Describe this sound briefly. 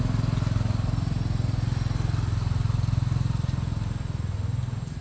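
A motor vehicle engine, likely a motorcycle, runs with a low, steady hum.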